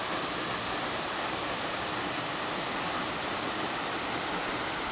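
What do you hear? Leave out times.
Waterfall plunging down a rock face into a pool: a loud, steady rush of water.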